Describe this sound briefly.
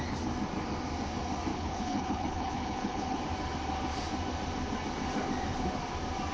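Electric passenger train heard from inside the carriage while running at speed: a steady rolling rumble with a constant whine over it.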